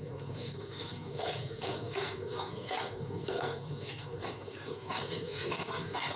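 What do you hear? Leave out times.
Metal spatula scraping and knocking against a nonstick frying pan as potatoes are stirred and mashed.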